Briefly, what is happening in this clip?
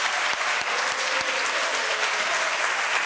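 An audience applauding steadily in a lecture hall, many hands clapping at once.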